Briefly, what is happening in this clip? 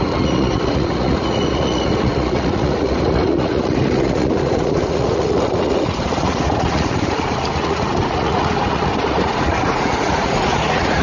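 Engine and road noise of a vehicle driving along a city street, fairly steady.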